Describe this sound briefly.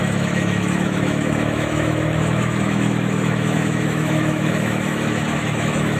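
Kutti machine (straw chopper) running at full speed. A steady engine drone sits under the continuous rushing hiss of chopped straw being blown out of its spout.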